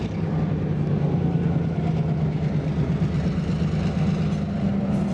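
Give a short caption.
EMD SW1500 switcher's 12-cylinder two-stroke diesel engine running at a steady low drone as the locomotive rolls past close by, with the rumble of a boxcar and its wheels on the rails.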